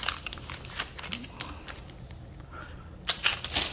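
Topps Chrome trading-card pack's foil wrapper crinkling in the hands as the cards are slid out, faint, with a flurry of small crackles in the first second and a few more a little after three seconds.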